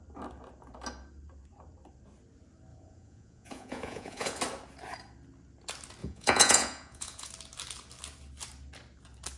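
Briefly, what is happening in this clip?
Trading cards being handled and laid out on a table: scattered rustling and sharp clacks.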